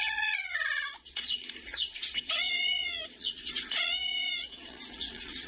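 Kitten meowing: one long, slowly falling meow, then two shorter rising-and-falling meows about two and a half and four seconds in, with quick high chirps in between.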